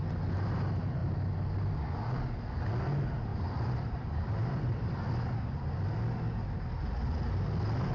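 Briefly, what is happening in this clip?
Performance catamaran powerboat engines idling at low speed with a loud, uneven burble.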